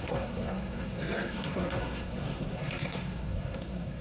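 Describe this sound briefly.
A handful of faint, irregular clicks and taps from a pair of pliers and a spring hose clamp being handled while fitting a rubber fuel line.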